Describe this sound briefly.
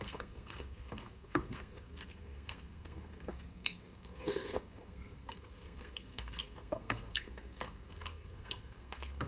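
Close-up chewing and mouth sounds of someone eating soft boiled homemade pelmeni.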